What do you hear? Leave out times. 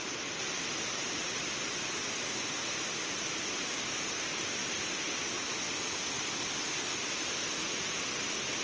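Water pouring over a low concrete weir and churning in the foamy pool below: a steady, even rush.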